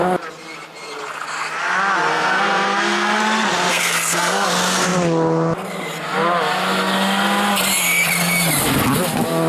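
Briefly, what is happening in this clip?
Škoda Fabia rally car's engine revving hard, its pitch climbing and dropping again and again through gear changes and throttle lifts.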